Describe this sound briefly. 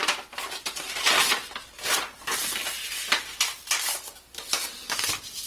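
Sheets of paper rustling and crinkling as they are picked up and handled, in a quick irregular string of rustles.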